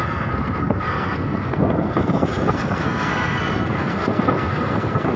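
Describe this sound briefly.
Wind buffeting the microphone over the steady rumble of a moving vehicle on the road.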